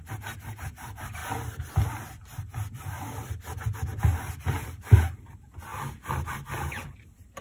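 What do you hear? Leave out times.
A shop rag dampened with rubbing alcohol is scrubbed quickly back and forth over a textured plastic C7 Corvette engine cover on a wooden workbench, cleaning the surface before painting.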